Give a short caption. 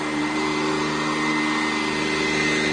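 Sanitaire SC889A commercial upright vacuum cleaner running steadily on carpet, a constant motor whine with a high tone over a rushing hiss, swelling slightly now and then as it is pushed across the floor.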